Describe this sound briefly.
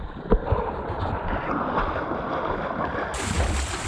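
Water splashing as the action camera goes under.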